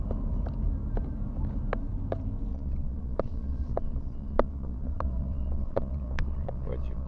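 Car driving, heard from inside the cabin: a steady low rumble of engine and tyres on the road, with irregular sharp clicks about twice a second.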